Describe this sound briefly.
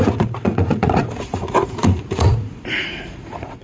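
Handling noise from setting up a portable PA speaker with a built-in mixer: scattered clicks and knocks from the plastic cabinet, cables and knobs.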